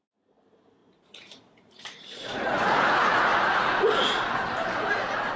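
Audience laughter from a laugh track, swelling in about two seconds in and going on to the end, after a few faint clicks.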